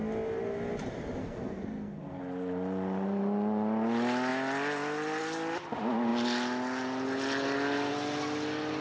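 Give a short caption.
Subaru Legacy RS Group A's 2.0-litre turbocharged flat-four boxer engine under hard acceleration.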